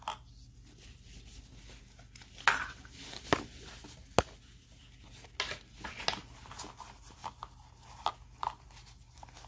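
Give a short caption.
Rustling cloth and light knocks of plastic limbs as a small jacket is worked onto a 12-inch action figure, with scattered sharp clicks.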